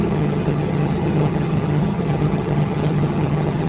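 Steady low hum with a faint even hiss: room tone with no distinct event.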